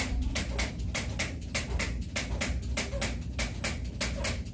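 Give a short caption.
Chiropractic activator, a spring-loaded hand-held adjusting instrument, clicking rapidly as it is pressed along the spine.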